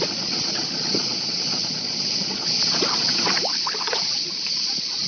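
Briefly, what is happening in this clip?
Steady high-pitched buzz of cicadas, with small irregular splashes and lapping of water against a small boat.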